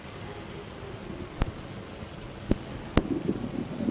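Steady background noise of a busy room, broken by three sharp clicks: one about one and a half seconds in, then two more half a second apart near the end.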